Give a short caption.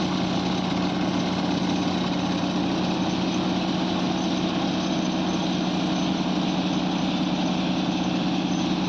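DTS-30 dynamic track stabiliser running on the rail: a loud, steady machine drone from its diesel engine and vibrating stabilising units, with a constant low hum and a hiss-like band above it.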